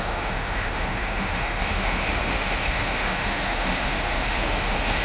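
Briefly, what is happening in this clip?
Steady outdoor background noise: an even hiss with a low rumble underneath and no distinct events.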